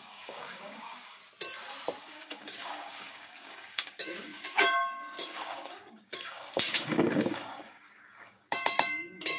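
A metal spatula stirs and scrapes chicken around a steel kadai while the meat is fried down in oil (kosha). It clinks against the pan, and a few strikes ring on, about halfway through and again near the end.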